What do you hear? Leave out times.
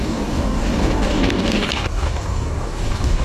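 A BMX bike riding over a dirt trail: a steady rush of tyre and wind noise.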